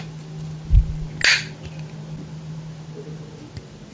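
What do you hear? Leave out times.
Close-up handling of slime and makeup.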